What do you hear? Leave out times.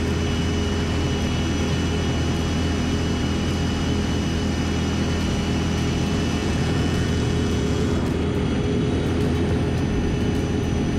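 The foam boat's 6000 W electric motor whines.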